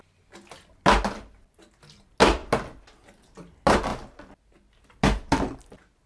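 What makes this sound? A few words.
knocking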